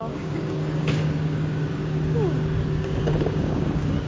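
Steady low hum of a passenger train standing at the platform with its doors open.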